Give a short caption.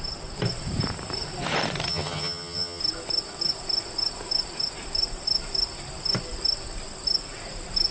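Crickets chirping in a steady, rapid pulse in the background.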